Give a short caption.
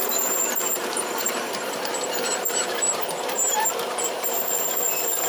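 G-scale model train running.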